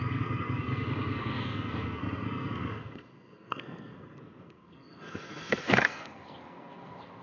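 A 2019 Indian FTR 1200S's V-twin engine idling in neutral, then switched off about two and a half seconds in. A single click and a short burst of handling noise follow.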